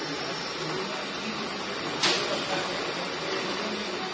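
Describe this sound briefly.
Machine-shop drill spindle running and cutting a hole in a steel 1-2-3 block held in a vise.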